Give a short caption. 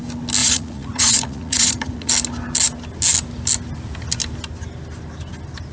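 Socket ratchet clicking in quick runs while loosening the ignition coil bolts.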